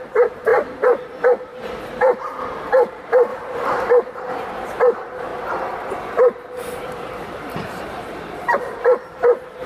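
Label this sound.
dog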